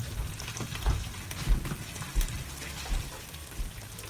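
Eggs sizzling in a frying pan, a steady hiss with a few soft knocks.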